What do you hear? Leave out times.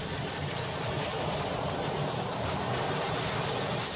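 Surf washing up a sandy beach.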